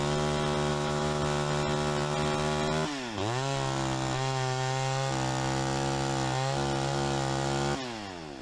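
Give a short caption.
Homelite Super XL Automatic two-stroke chainsaw revved several times.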